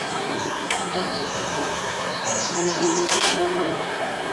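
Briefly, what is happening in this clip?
Outdoor ambience: a steady background hiss with scattered short bird chirps.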